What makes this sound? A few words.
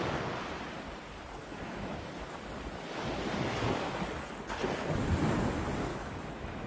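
ocean waves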